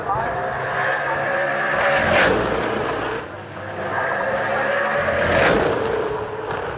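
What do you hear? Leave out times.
Race cars passing at speed one after another along the circuit, engine notes rising and falling through the gears.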